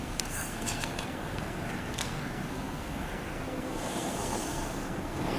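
Chalk scraping on a blackboard as lines are drawn along a set square: a few faint scratchy strokes with some light clicks between them.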